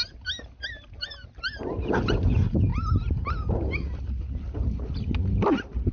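Puppies whimpering in a quick run of short, high yelps while crowding a food pan, over the noise of a pack of dogs eating. One sharp yelp comes near the end.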